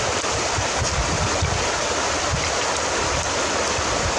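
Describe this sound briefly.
Shallow river rushing steadily over rocks, with low gusts of wind buffeting the microphone and a few light clinks of a metal spoon on the bowl.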